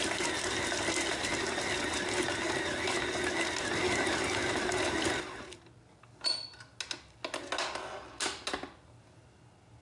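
Stand mixer running faintly on low, its beater churning chopped walnuts and chocolate chips through stiff cookie dough in a steel bowl. It stops about five seconds in, followed by a few sharp clicks and knocks as the mixer head is raised.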